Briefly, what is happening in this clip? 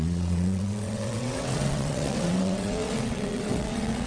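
Off-road 4x4 engine revving hard under load.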